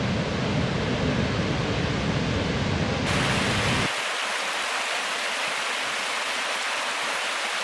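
Steady, full rushing roar of a large waterfall. About three and a half seconds in it changes to a thinner, brighter hiss of rushing water with the deep rumble gone.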